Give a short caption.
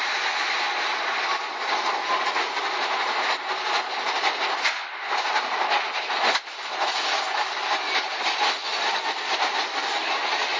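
Mine-train roller coaster cars running along the track, a steady loud rattle and clatter of wheels and rapid clicks, heard from a seat in the train.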